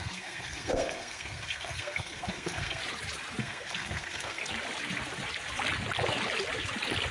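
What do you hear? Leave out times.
Water lapping and trickling around a small boat in calm shallows, with a few sharp knocks from the hull as people step and move about in it.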